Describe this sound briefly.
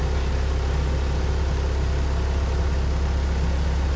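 Inside a Kanbara Railway Moha 31 electric railcar: a steady low hum with a few constant tones, even in level and without rail-joint clicks.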